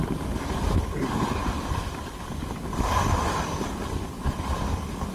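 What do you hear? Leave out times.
Skis carving and scraping on a groomed piste.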